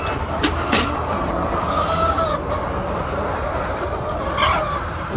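A large flock of laying hens clucking and chattering steadily, with two sharp knocks about half a second in and one louder hen call about four and a half seconds in.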